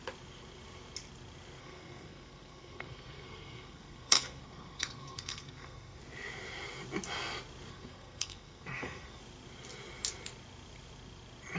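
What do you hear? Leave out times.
In-shell sunflower seeds being cracked and chewed: a dozen or so sharp, faint clicks and cracks of shell at irregular intervals.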